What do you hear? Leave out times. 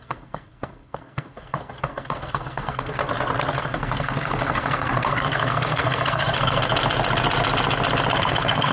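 Homemade alcohol-fired Stirling engine running, a rapid steady mechanical clatter.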